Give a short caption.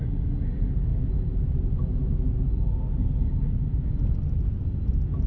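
Steady low rumble of a Mercedes-Benz car's cabin while it drives slowly through traffic: road and engine noise heard from inside.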